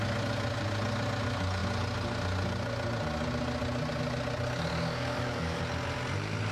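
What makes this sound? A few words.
tow tractor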